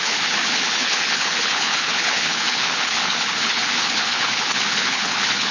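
Heavy rain pouring onto wet tarmac, puddles and a parked car: a dense, steady hiss.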